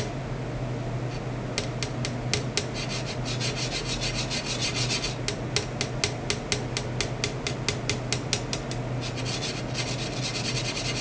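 Ultrasonic probe on a metal strip driven in pulse and sweep oscillation, heard as a rasping hiss with sharp clicks at about five a second, over a steady low hum. The rasp and the clicks start about one and a half seconds in and stop shortly before the end.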